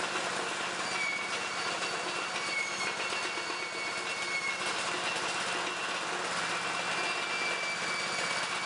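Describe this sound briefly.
Honda single-cylinder petrol engine running steadily, belt-driving a Fisher & Paykel Smart Drive washing-machine motor as a generator. A faint high whine over it wavers in pitch and comes and goes.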